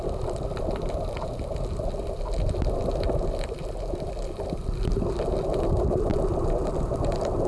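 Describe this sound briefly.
Underwater sound from a snorkeler's camera.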